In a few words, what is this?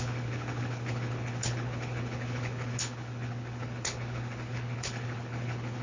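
clicks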